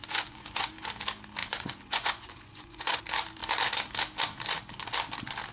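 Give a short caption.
4x4x4 Rubik's cube being turned fast in a speedsolve: rapid plastic clicking and clacking of the layers, in quick runs broken by short pauses.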